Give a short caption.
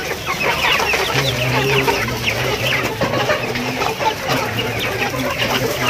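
A flock of Australorp chickens clucking and calling, many short calls from many birds overlapping without a break.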